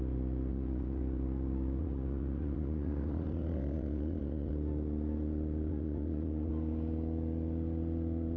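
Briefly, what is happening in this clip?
A motorcycle engine heard from the rider's seat.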